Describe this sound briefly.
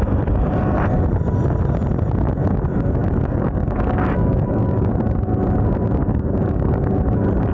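Riding a motorcycle: wind rushing over the action camera's microphone and the engine running steadily, loud throughout. There are a few brief beeps.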